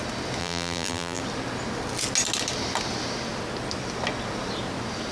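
Small hard objects being handled on a work surface: a quick cluster of sharp clicks and taps a little over one and a half seconds in, with a few single ticks before and after.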